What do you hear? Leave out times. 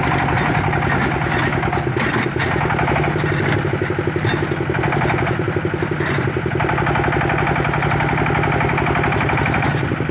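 Engine of a homemade 4x4 ledok hauler on a PS100 truck chassis running steadily as the truck drives slowly over rough dirt, with a fast, even knocking beat.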